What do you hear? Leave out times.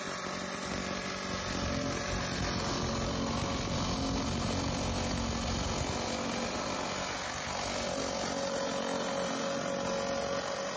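A water-cooled 10-inch diamond rock saw running steadily as its blade cuts through a large chunk of crystal Bisbee turquoise in quartz, a continuous grinding hum.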